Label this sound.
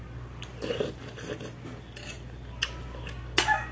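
rooster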